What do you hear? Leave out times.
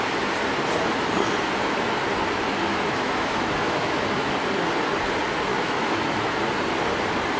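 Small DC motor of a speed-control trainer running at low speed: a steady, even whirr with no clear change in pitch as its speed is slowly raised.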